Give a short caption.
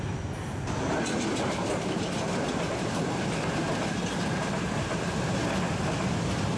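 Vienna U-Bahn metro trains running past on the open track, steel wheels on rails.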